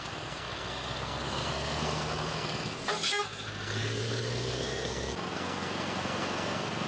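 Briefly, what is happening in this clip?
Heavy diesel truck tractors driving past one after another, their engines climbing in pitch as they pull away and change gear.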